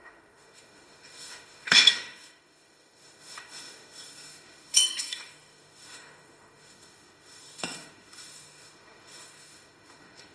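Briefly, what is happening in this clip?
Small metal hand shovel scooping and turning over damp molding sand.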